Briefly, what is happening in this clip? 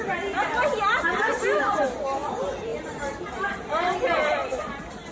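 Several women's voices talking over one another in an argument, with no other distinct sound.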